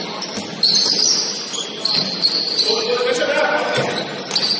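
Basketball sneakers squeaking on a hardwood court: short, high chirps scattered throughout, with a couple of ball bounces about a second in.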